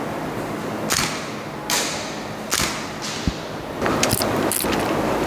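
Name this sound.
airsoft gun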